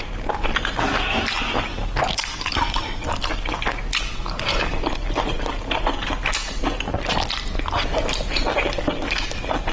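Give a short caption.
Close-miked eating sounds: wet chewing and biting of boiled dumplings, with sipping from a bowl of dipping sauce, a dense run of small mouth clicks throughout.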